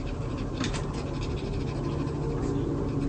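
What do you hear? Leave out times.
Soft pastel stick scratching and rubbing on sanded pastel paper in a few faint short strokes, over a low steady hum.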